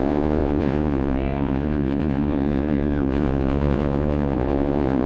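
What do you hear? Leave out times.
Kumba, a Bolliger & Mabillard steel looping roller coaster, heard from aboard the train mid-ride: a loud, steady rush of wind over the camera and the rumble of the train on the track.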